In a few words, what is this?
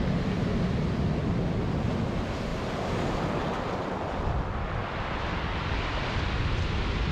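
ocean waves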